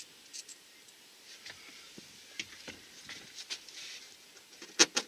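Light handling noise of hands working at wood wall paneling: scattered small clicks and taps, with two sharper knocks about five seconds in.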